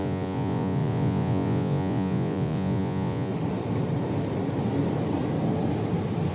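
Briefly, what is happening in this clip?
Steady rumble of a train on the adjacent track, with a constant high-pitched whine over it.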